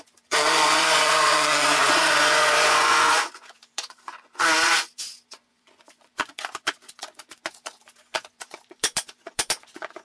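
Cordless drill running in a steady burst of about three seconds, then a short second burst. After that, a rapid run of sharp cracks and snaps as brittle Celotex fibreboard is pried and broken off the wall.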